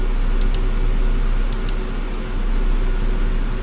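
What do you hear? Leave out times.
Sparse computer mouse clicks, about nine single sharp clicks spread out.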